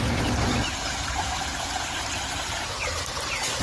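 Small rock waterfall of a backyard koi pond trickling, a faint steady hiss of running water.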